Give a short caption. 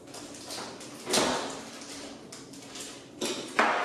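Hands unpacking a computer power supply: the cardboard box, foam insert and its bag rustle and crinkle, with several sharp knocks as the pieces are pulled out and set down.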